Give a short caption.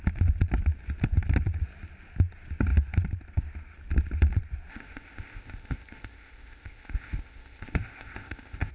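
Scott Gambler 10 downhill mountain bike bouncing down a rocky trail at speed: the rattle and sharp knocks of the bike over rocks and roots, under a heavy wind rumble on a helmet-mounted microphone.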